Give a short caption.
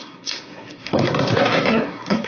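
Scattered clicks and knocks.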